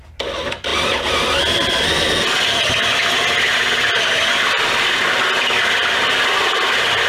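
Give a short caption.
DeWalt cordless drill running a step drill bit through the sheet-metal inner panel of a car hood, enlarging an existing hole.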